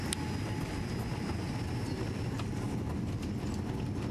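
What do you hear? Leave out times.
Steady low rumble inside the cabin of a Boeing 787-8 rolling on the ground after landing: engine and airframe noise, even throughout.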